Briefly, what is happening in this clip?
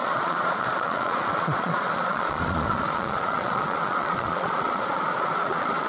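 Small waterfall pouring into a rock pool: a steady rushing splash of falling water.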